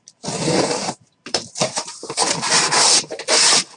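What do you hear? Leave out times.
A sealed cardboard shipping case being cut open and pulled off the boxes inside.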